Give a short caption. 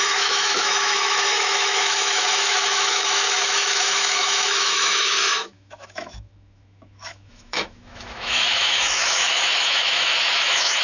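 A power sanding tool working steel. It runs in spells, a steady motor whine under a rough abrasive noise.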